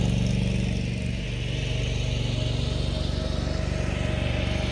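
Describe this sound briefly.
Engine of a Toro 30-inch stand-on core aerator running steadily as the machine is driven across a lawn.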